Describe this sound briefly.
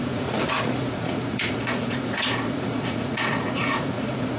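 Light plastic clicks, taps and short scrapes of a Canon EF 50mm f/1.8 II lens being handled: the focus being wound out and the small focus-limiter stop worked back into place. The clicks are scattered irregularly.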